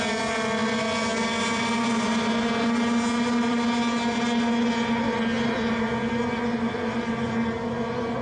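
Radio-controlled racing boats running at speed on the water: a steady, high engine tone with many overtones that holds nearly the same pitch throughout.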